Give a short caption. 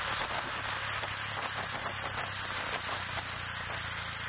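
Motor scooter engines running in moving city traffic. It is a steady engine hum that drifts up and down in pitch as the riders speed up and ease off, over a constant hiss of road noise.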